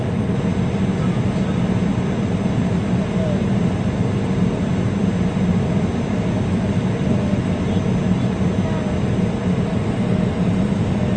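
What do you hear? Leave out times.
Jet airliner cabin noise in flight: a steady, even hum of engines and airflow heard from inside the cabin, with a faint steady whine over it.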